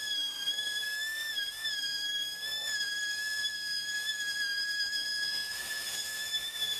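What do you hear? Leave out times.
Electric orbital sheet sander running, a steady high-pitched motor whine over the hiss of its pad scrubbing a plywood surface.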